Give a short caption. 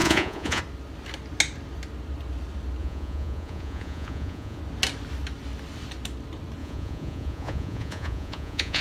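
Scattered small clicks and rattles of wires with metal bullet connectors being pushed by hand through a hole in a motorcycle engine casing.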